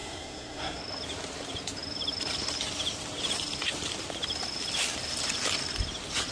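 Leaves rustling and twigs snapping as someone pushes through brush on foot, with a sharp crack near the end. Behind it, a thin high call repeats about once a second, with short trilled notes in between.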